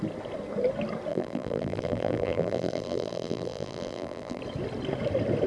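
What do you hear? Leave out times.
Scuba diver breathing through a regulator underwater.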